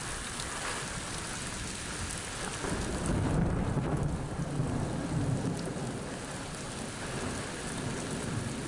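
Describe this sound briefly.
Heavy thunderstorm downpour: rain mixed with small hail pouring down.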